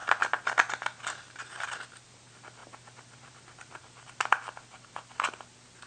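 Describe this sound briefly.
Pressed eyeshadow being scraped and crumbled out of a plastic compact with a small metal-tipped tool, in irregular bursts of gritty scratching with sharp clicks and ticks, over a faint low steady hum.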